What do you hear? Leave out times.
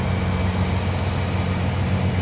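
Motor vehicle engine idling with a steady low drone while traffic is stopped.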